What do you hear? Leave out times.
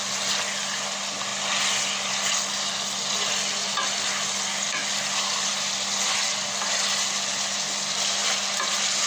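Chicken pieces and garlic-ginger paste sizzling in hot oil in a stainless steel pot, stirred with a wooden spatula that scrapes and clicks against the pot again and again. A faint steady low hum runs underneath.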